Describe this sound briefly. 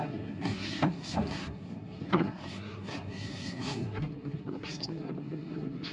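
Irregular knocks, clicks and rubbing from gear being handled in a boat's open deck hatch, over a steady low hum.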